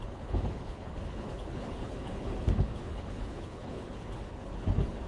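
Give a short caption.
Steady road and wind noise inside a 2014 Subaru Crosstrek cabin at highway speed, picked up by the dashcam, in a strong gusting wind. Several dull low thumps come at uneven intervals.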